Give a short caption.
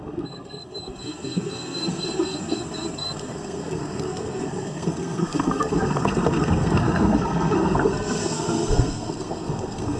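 Muffled underwater sound picked up through a camera housing.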